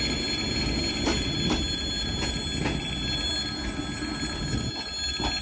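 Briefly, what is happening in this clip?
ES1P "Lastochka" electric train rolling past at low speed: a low rumble, wheels clicking irregularly over rail joints, and several steady high-pitched squealing tones.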